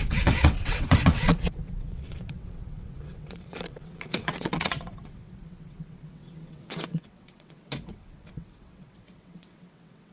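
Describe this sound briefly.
Irregular clicks, taps and rustling of hands and tools working on electrical wiring.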